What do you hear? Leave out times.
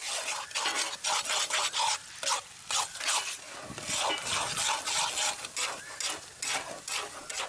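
Food frying in hot oil in a large metal wok, sizzling and crackling, with a metal spatula scraping and stirring against the pan. It opens with a brief loud burst.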